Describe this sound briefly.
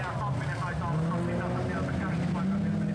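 Jokkis race cars racing on a gravel track, several engines revving up and down together as they accelerate and lift through the turns.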